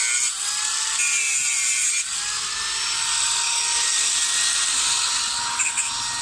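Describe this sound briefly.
Handheld electric angle grinder grinding steel square tubing: a steady high motor whine over a harsh grinding hiss.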